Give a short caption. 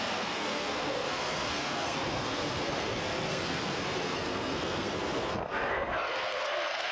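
Fighter jet making a low pass.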